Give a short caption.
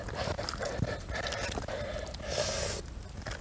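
Hands digging and pulling through thick, wet mud: irregular squelching, sucking and crackling.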